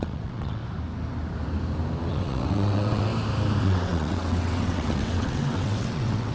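A car driving by on a rain-wet street, its tyre hiss and engine swelling to the loudest about two and a half to three and a half seconds in, then slowly fading.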